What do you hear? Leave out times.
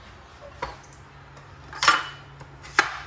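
Kitchen knife chopping an onion on a plastic cutting board.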